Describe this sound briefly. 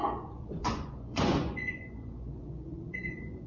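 Countertop microwave being worked.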